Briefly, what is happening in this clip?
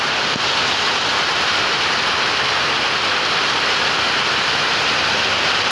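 Peanut shelling machine running steadily: a dense, continuous rattle of pods being cracked and shaken through the machine.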